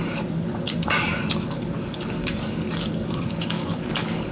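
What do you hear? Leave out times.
A person chewing and biting hot wings, with scattered wet mouth clicks and smacks, over a steady low hum.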